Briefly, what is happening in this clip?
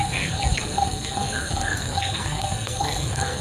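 Outdoor insect chorus of crickets trilling steadily.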